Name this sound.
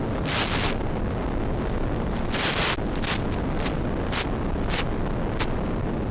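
wind noise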